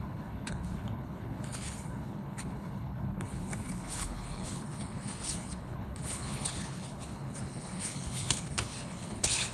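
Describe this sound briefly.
A stiff paper decal sheet being handled and flexed, rustling and crackling.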